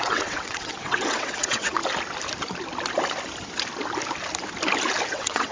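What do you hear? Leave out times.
Double-bladed kayak paddle stroking through the water: blades dipping and splashing, water dripping and trickling off them, with sharp little clicks and knocks now and then in an uneven rhythm.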